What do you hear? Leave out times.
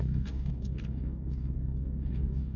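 Steady low rumble of a car engine idling, heard from inside the cabin, with faint rustling of plastic food containers and chewing.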